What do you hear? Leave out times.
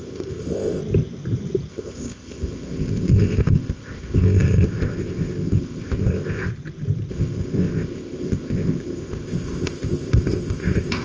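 Underwater ambience picked up by a GoPro in its waterproof housing.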